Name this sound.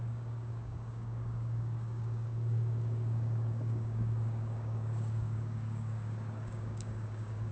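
motor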